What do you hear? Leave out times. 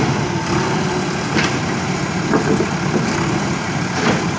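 JCB 3DX backhoe loader's diesel engine running, rising and falling as the machine works.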